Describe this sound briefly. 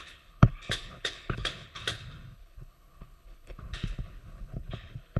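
Paintball gunfire: a scatter of sharp pops.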